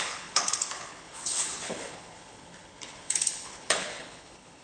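Click-type torque wrench tightening ARP head-stud nuts on a Mitsubishi 4G63 cylinder head to 60 ft-lbs: short runs of quick ratchet ticks and separate sharp clicks, spaced out over a few seconds.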